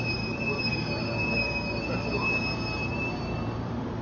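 Train wheels squealing on the rails: one steady high-pitched squeal that stops shortly before the end. A standing train hums low underneath.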